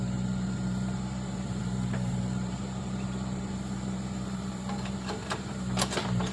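Diesel engine of a Case backhoe loader running steadily as its arm swings a bucket of sand over a dump truck. A few sharp knocks come near the end.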